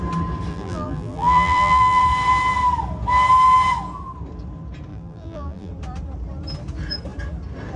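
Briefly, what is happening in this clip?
Ride behind a small steam locomotive: a steady low rumble of wheels running on the rails with scattered short wheel squeals.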